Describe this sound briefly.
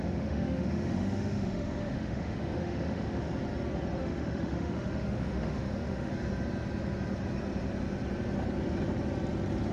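Polaris side-by-side's engine running under way, its pitch rising and falling as the revs change.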